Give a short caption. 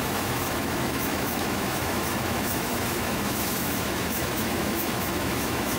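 Graphite pencil scratching on paper in short, irregular strokes as small squares are drawn, over a steady low room hum.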